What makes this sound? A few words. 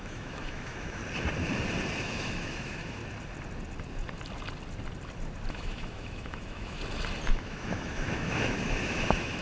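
water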